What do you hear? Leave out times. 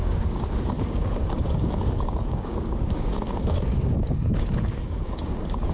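Wind buffeting the camera microphone over the rumble of a Specialized Stumpjumper Evo mountain bike's tyres rolling fast on a dirt trail.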